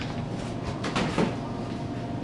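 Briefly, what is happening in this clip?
Scattered knocks and clunks of a plastic snowmobile hood being carried and leaned against a wall.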